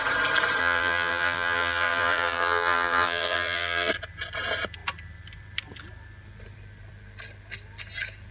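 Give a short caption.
Steady hiss with faint steady tones: the playback audio of a Sony BVW-35 Betacam SP portable video recorder, heard through a Sony CRT television's speaker.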